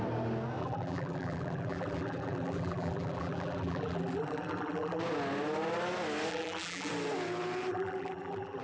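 Two Outlaw 10.5 drag racing cars, one a Ford Cortina, rumbling as they roll up to the start line. They rev with a wavering pitch at the line from about four seconds in, then launch loudly about six and a half seconds in and run away down the strip.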